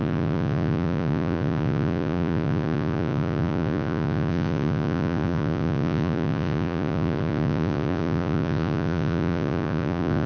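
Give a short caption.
Bombardier R62A subway train approaching through the station, a steady low rumble.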